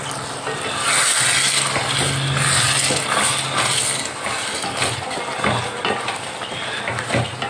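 A spatula stirring coconut-shallot paste into a thick, simmering tamarind curry in a metal pot: wet churning and scraping, loudest for a couple of seconds about half a second in. After that come lighter scrapes and taps of the spatula against the pot.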